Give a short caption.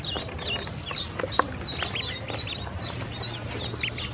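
A brood of yellow ducklings peeping constantly, many short high-pitched peeps overlapping, as they feed from a plastic tub.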